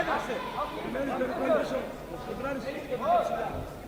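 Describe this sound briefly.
Several people's voices talking and calling out at once, indistinct.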